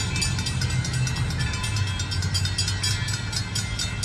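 Baldwin 0-6-0 switcher steam locomotive approaching slowly: a steady low rumble under a fast, even run of sharp strikes, several a second.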